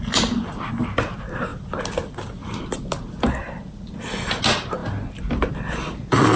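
Scattered soft clicks and taps of hands striking and brushing together while signing in American Sign Language, with a louder breathy vocal sound near the end.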